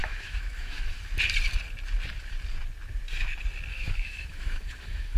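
Wind rumbling and buffeting on an action camera's microphone, swelling a couple of times, with a few small sharp clicks and knocks of ski gear.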